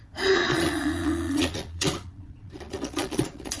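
A breathy vocal sigh with a falling pitch, about a second long, then a sharp click and a quick run of small plastic clicks and taps as makeup items are picked up and handled.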